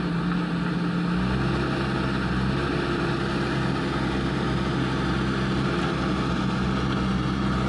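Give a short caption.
JCB backhoe loader's diesel engine running steadily.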